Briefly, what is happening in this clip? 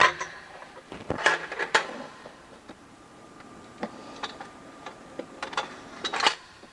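Irregular metal clanks, knocks and clicks as a turbocharger on its exhaust up-pipe is lowered into an engine bay and worked into position against the surrounding parts.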